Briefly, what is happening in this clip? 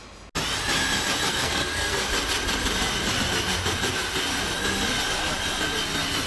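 Handheld electric drill with an abrasive disc grinding the rough edge of a solid lim (ironwood) slab: a steady motor whine over rasping wood noise.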